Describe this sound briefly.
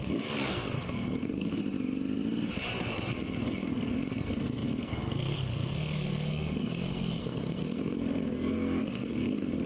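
Dirt bike engine running at low trail speed, its pitch rising and falling with the throttle.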